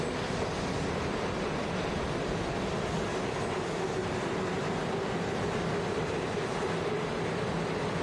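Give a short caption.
New York City Subway train running along an underground station platform and pulling away.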